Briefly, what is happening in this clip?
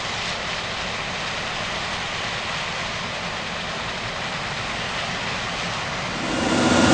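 Large agricultural machinery working in a maize harvest: engines and drives running steadily with faint steady tones.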